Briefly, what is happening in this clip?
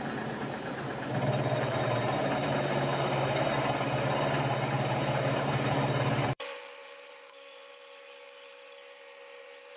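Milling machine spindle running with an end mill taking a light cut along the edge of a metal plate as the table traverses.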